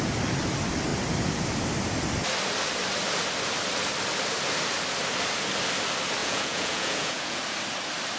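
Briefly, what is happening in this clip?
Rushing water of a mountain waterfall cascading over rocks, a steady even rush.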